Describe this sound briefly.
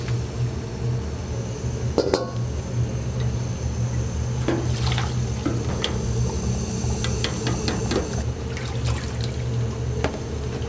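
Commercial kitchen sounds over a steady low hum: light clinks of a metal mesh strainer and wok.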